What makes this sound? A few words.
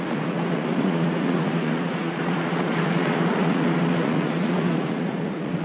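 ocean surf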